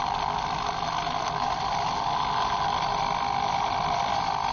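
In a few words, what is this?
servo motor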